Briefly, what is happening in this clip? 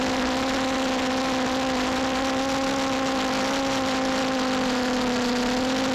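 A multirotor's motors and propellers heard through its onboard camera's microphone.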